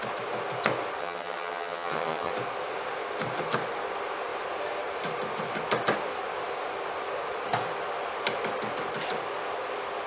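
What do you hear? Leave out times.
A toothbrush scrubbing and tapping on a laptop motherboard, giving scattered light clicks, some in quick pairs, over a steady background hum.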